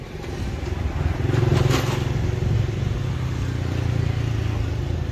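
A motor vehicle's engine running close by, getting louder over the first two seconds with a burst of hiss about two seconds in, then holding a steady hum.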